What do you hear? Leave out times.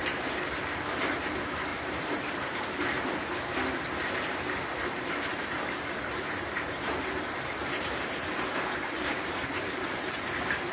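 Steady rain falling on a flooded flagstone yard: an even hiss of spatter with many scattered sharper drip ticks.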